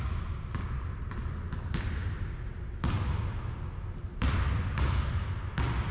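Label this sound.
basketball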